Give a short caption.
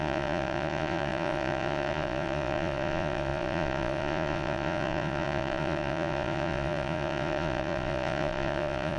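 Race car's engine running at steady, unchanging revs as the car cruises at speed, a constant drone over road and wind noise.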